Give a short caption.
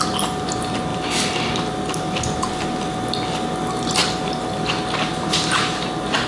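Close-up chewing of cooked vegetables, with scattered wet mouth clicks and smacks over a faint steady hum.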